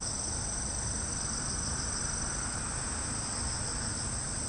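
Outdoor summer ambience: a steady, high-pitched insect chorus that holds unbroken over a low background rumble, cutting in suddenly right at the start.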